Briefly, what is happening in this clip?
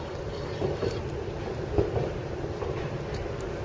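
Fishing reel being cranked steadily to retrieve a lure, with the reel's gears running the whole time.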